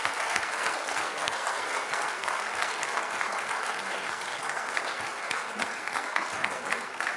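Audience applauding, many hands clapping at once, steady and then starting to fade near the end.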